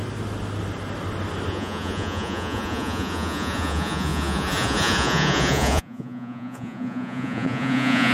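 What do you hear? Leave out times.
Classic air-cooled VW Beetle engine running as the car drives, steady and growing slowly louder.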